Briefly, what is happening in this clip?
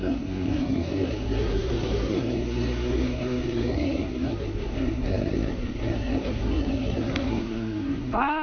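Honda CRF250 supermoto's single-cylinder four-stroke engine through a Yoshimura exhaust, held at steady high revs while the bike is up on its back wheel in a wheelie.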